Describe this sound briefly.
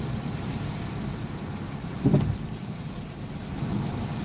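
Road noise heard inside a moving car's cabin.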